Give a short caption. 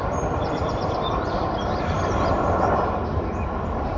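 Two CH-47 Chinook tandem-rotor helicopters flying overhead: a steady, deep rotor and engine noise.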